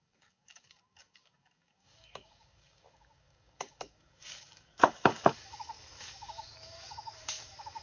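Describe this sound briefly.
A few sharp knocks.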